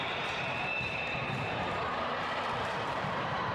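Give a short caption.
Steady din of a busy volleyball gym, echoing in the large hall: volleyballs struck and bouncing on the hardwood floor, with scattered sharp hits, short high squeaks and a background of voices.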